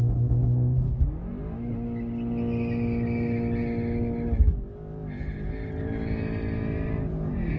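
Stage 2 tuned Audi A3 launched hard with the wheels spinning on worn-out tyres. The engine revs climb and hold high while the tyres squeal, then shift up about halfway through and again near the end, spinning the wheels into third gear.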